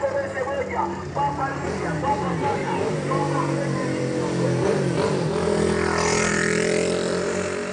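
Small mini pickup truck's engine running steadily at close range as it turns and pulls away, with voices in the street. A rushing noise swells up near the end.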